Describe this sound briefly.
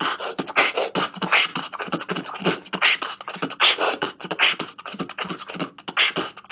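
Beatboxing into cupped hands.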